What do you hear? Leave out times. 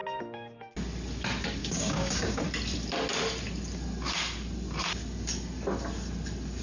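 Spatula clacking and scraping against a frying pan, a string of sharp knocks.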